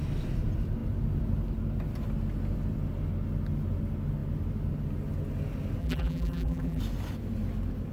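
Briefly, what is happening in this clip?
Car engine idling, heard from inside the cabin as a steady low rumble that slowly fades.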